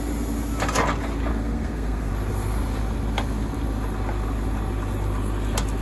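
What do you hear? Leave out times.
Backhoe loader's diesel engine running steadily while its arm digs and dumps soil.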